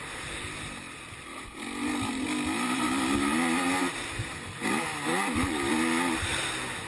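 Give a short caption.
Onboard sound of a Honda racing quad's engine under hard throttle, its pitch climbing and falling repeatedly as the rider accelerates and shifts.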